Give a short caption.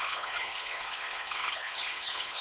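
Birds calling over a steady chorus of insects.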